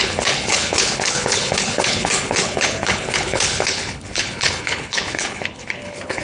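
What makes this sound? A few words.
playing cards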